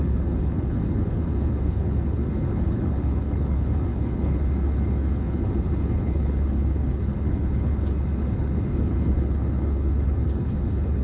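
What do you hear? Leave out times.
Jet airliner cabin noise during the climb after takeoff: engines and airflow heard from a seat over the wing as a steady low rumble, with faint steady whine tones above it.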